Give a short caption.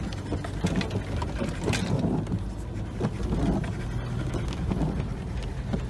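An anxious dog panting hard inside a moving vehicle's cabin, in repeated heavy breaths over the steady low drone of the engine and tyres.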